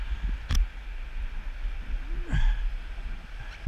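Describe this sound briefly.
River water splashing and sloshing against a Bellyak's plastic hull, over a steady low rumble.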